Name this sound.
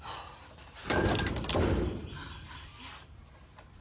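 bat hitting ball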